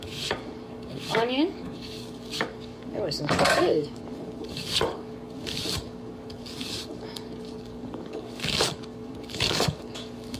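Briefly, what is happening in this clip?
Chef's knife chopping an onion on a wooden cutting board.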